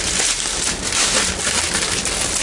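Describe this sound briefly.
Clear plastic bags of diamond-painting drills crinkling and crackling as they are handled and sorted.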